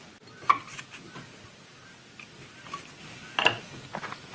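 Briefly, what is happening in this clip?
Small palm chisel paring wood from a rifle stock's trigger-guard inlet: a few short, scattered scraping cuts and light clicks.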